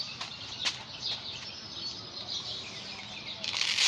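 Birds chirping with many short, high calls. Near the end comes a brief, louder burst of rustling noise.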